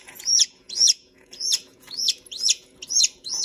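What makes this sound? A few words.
chick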